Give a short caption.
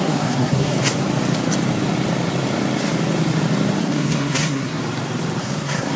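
Road traffic passing close by: motorbikes and cars making a steady engine hum, with a few short sharp clicks now and then.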